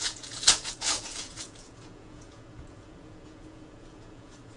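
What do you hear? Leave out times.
Trading cards sliding and snapping against each other as a stack is thumbed through by hand.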